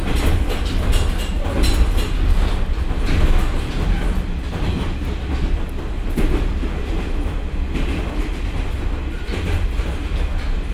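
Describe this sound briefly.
Running sound of a KiHa 47 diesel railcar heard inside the cabin at about 55–60 km/h: a steady deep rumble from the Komatsu diesel engine and the wheels on the rails, with scattered faint clicks from the track.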